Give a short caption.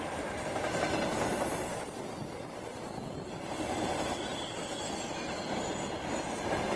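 Freight train wagons rolling past close by: a continuous rumble and clatter of steel wheels on the rails that swells and dips as the cars go by. Thin high wheel squeals come and go over it.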